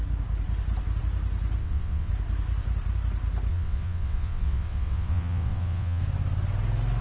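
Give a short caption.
Side-by-side UTV engine running steadily at low revs.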